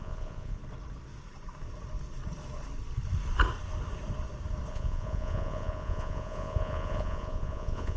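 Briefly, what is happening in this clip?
150-horsepower outboard motor running steadily under way, its hum heard through heavy wind buffeting on the microphone.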